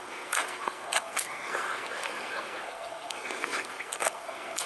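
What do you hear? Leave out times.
Hydraulic hose quick-coupler fittings handled in gloved hands: a few short, sharp metallic clicks, spaced irregularly, over a quiet background.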